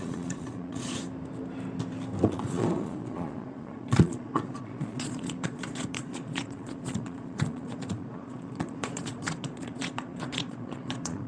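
Hands kneading wet whole-wheat dough in a steel bowl: a string of irregular small sticky clicks and squelches as the dough is pressed and pulled. A steady low hum runs underneath.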